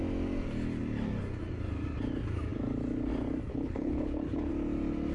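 Dual-sport motorcycle engine running under way, over a low rumble of road and wind noise. The engine note drops about half a second in, then surges and breaks off several times as the throttle is opened and closed.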